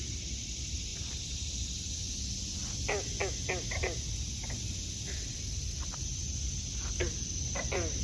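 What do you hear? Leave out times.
Frogs calling from a pond in short, downward-sweeping calls, often two to four in quick succession, over a steady high-pitched insect chorus of crickets.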